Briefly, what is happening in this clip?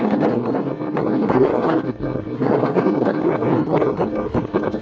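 Strong gusty wind buffeting the camera's microphone.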